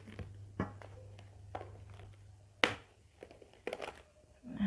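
Plastic cling film crinkling and crackling as it is wrapped tightly around a ball of dough, in scattered small crackles with a sharper snap about three seconds in.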